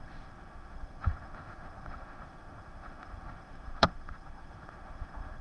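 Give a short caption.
Bicycle rolling fast over a bumpy dirt trail while a dog pulls it, with many small rattles and knocks from the frame and tyres.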